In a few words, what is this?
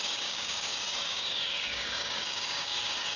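power saw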